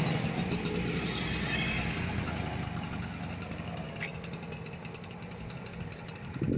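Small two-stroke motorcycles pulling away and riding off, their engine note fading steadily into the distance.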